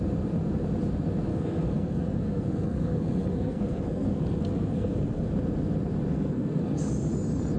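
Airbus A320-family airliner accelerating down the runway on its takeoff roll, heard from inside the cabin: the jet engines at takeoff power and the runway rumble make one steady, loud, deep noise. A short high-pitched tone sounds about six and a half seconds in.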